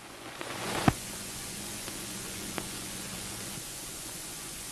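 Hiss and static from an old film soundtrack with no speech on it, swelling about a second in, with a sharp pop at that point and a fainter click near three seconds. A low hum runs from about a second in until near four seconds.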